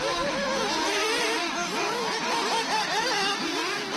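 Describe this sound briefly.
Several nitro RC buggy engines running at once, their high-pitched whines overlapping and constantly sweeping up and down as the cars accelerate and brake around the track.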